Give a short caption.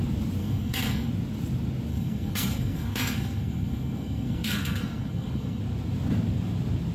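Metal slotted spoon clanking against a large stainless steel pan while scooping cooked pasta: about five sharp clanks.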